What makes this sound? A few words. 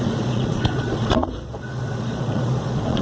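click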